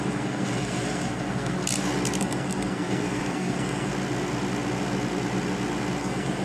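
Electric drill running steadily at slow speed, its drill-out extractor bit boring into a broken exhaust manifold stud in a cast cylinder head. A few light clicks come about one and a half seconds in.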